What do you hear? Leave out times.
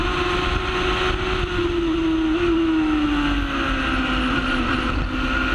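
Onboard sound of a Formula Predator's single-seater's Honda Hornet inline-four motorcycle engine running hard at high revs. Its pitch sags slowly several times and climbs back, with a few abrupt steps in pitch where the gear changes.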